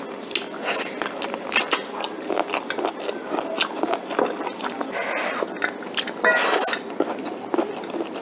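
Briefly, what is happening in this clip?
A person chewing and crunching a mouthful of rice and chicken curry close to the microphone, with scattered sharp clicks throughout.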